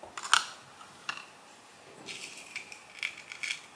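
Small metallic clicks from the opened mechanical counter's mechanism being handled: one sharp click about half a second in, another a little later, then a run of lighter clicks with a faint metallic ring in the second half.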